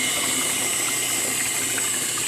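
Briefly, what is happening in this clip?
Brushless motors of a Hubsan H501S X4 quadcopter running in water, the propellers churning it: a steady rushing, splashing noise with a thin high whine.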